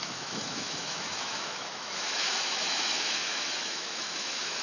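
Dry fallen leaves rustling and crunching as a radio-controlled truck drives through them. The rush swells louder about two seconds in as it plows into the deeper leaves.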